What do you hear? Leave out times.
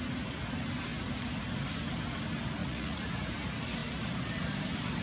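Steady low rumble of outdoor background noise.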